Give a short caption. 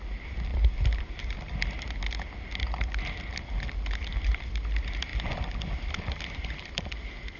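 Azub recumbent trike's tyres rolling through wet snow and slush, a steady hiss under a heavy low rumble of wind on the microphone, with scattered light clicks.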